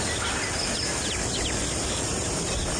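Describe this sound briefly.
Outdoor ambience.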